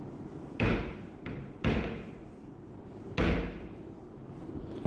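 A whiteboard being wiped with a handheld duster, knocking against the board: five sharp knocks at uneven intervals, the loudest about half a second in and near the middle.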